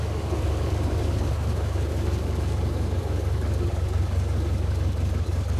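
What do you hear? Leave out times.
Kitfox light aircraft's engine and propeller heard from inside the cockpit.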